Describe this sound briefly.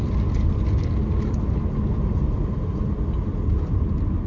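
Road and engine noise inside a moving Mazda car's cabin.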